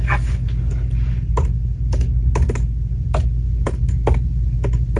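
Typing on a MacBook Pro 14-inch's built-in scissor-switch keyboard: about a dozen light key clicks at an uneven pace.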